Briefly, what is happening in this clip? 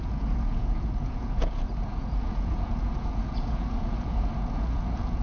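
Steady low rumble of wind and road noise while riding an early-1970s Peugeot UJ-10 ten-speed bicycle, with a few light clicks and rattles scattered through it.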